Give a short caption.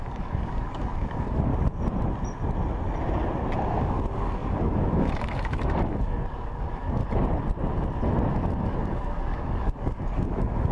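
Steady wind buffeting the microphone of a chest-mounted camera on a moving bicycle, a loud low rumble mixed with the tyre noise of a 29er mountain bike rolling on tarmac.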